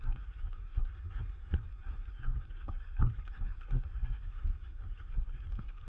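Runners' footfalls on a packed dirt forest trail, a steady beat of about three steps a second, over a low rumble of wind on the microphone.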